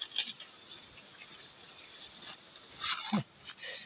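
Steady high-pitched insect chirring from the surrounding vegetation, with a few short clicks and knocks, most of them about three to three and a half seconds in.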